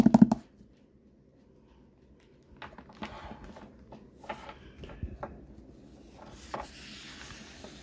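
Hardback book being handled: the cover opened and fingers brushing and tapping on the paper, soft rustles and light taps with a faint brushing hiss near the end.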